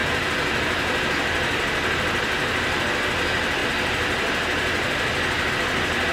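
Steady drone of commercial laundry machinery running, with a faint steady whine above it.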